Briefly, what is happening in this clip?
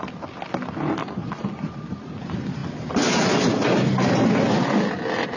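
Wind buffeting a phone microphone held outside a car driving on a dirt road, with tyre noise on the dirt.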